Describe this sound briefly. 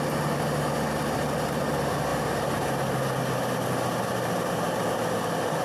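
Land Rover engine running steadily, heard from inside the cab, under a constant hiss of road and cabin noise.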